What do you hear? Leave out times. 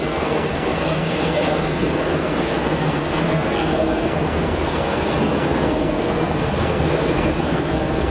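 Freight train of enclosed auto-rack cars rolling past close by: a steady rumble of steel wheels on the rails, with a few brief sharp high sounds.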